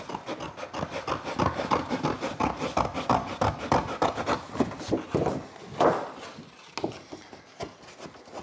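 Scissors cutting along a marked line through a stiff sheet of pressed paper: a run of short snips with the paper rustling and flexing in the hands.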